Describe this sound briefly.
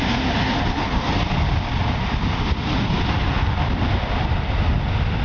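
The CFM LEAP-1A jet engines of an Airbus A321neo during its landing roll on the runway: a loud, steady jet roar.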